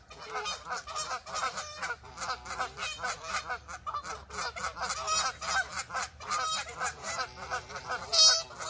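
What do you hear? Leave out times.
A flock of Canada geese honking continuously, many short calls overlapping in quick succession.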